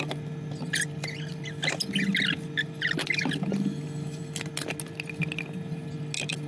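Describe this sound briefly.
Scattered small clicks and taps, with brief rustles, over a steady low hum.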